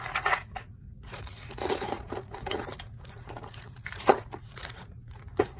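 Plastic zip-top bags crinkling and rustling as hands rummage through loose costume jewelry, with a few sharp clicks of metal pieces knocking together.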